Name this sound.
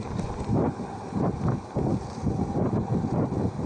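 wind noise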